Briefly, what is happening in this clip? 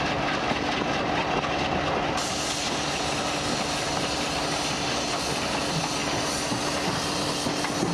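Moving passenger train heard from aboard as it picks up speed: a steady rumble and clatter of wheels on the track with a constant low hum.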